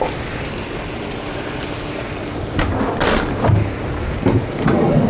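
Kitchen cookware being handled: quiet at first, then one sharp clack about two and a half seconds in, followed by a few lighter knocks.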